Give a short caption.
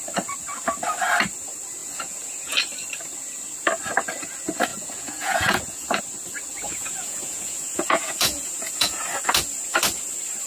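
Steady high-pitched insect drone, with scattered sharp clicks and knocks and a few short calls now and then.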